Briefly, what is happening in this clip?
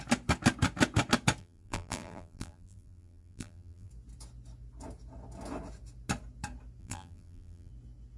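Popcorn kernels popping inside a lidded saucepan on the stove.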